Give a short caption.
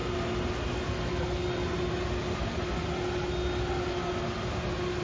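Okuma MX-50HB horizontal machining center running under power: a steady mechanical hum over a low rumble.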